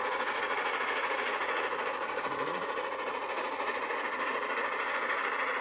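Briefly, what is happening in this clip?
Narrow-gauge steam locomotive hauling a train of coaches, its rapid exhaust beats and running noise growing steadily louder as it approaches.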